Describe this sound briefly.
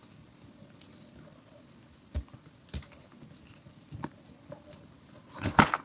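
Hands crushing and crumbling chunks of re-formed gym chalk into loose chalk powder: a continuous soft crunching and patter of falling crumbs, broken by irregular sharp crunches.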